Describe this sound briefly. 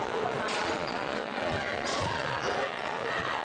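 Spectators' voices echoing around a large gymnasium, with a basketball dribbled on the hardwood court.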